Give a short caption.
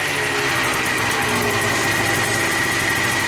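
1982 Yamaha IT175's single-cylinder two-stroke engine running on its first start after a carburettor clean-out. It idles steadily.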